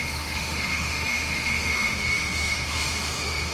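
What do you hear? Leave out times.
A steady mechanical hum with two constant high-pitched whining tones.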